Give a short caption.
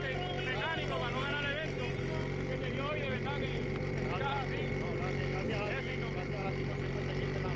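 Engine of a caged off-road race truck idling steadily close by, under talk.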